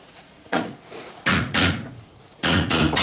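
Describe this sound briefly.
Copper boat rivet being set through a wooden rib: a few separate ball-pein hammer blows.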